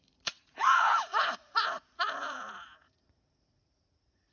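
A single sharp handgun shot about half a second in, followed by a woman's loud wordless cries in four bursts that trail off by about three seconds.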